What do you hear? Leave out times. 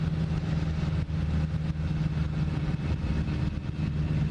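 Light propeller airplane's engine and propeller running steadily at power, heard from inside the cockpit during the takeoff run and climb-out.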